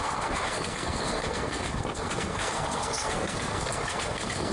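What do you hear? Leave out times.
Express train passing at full speed close by.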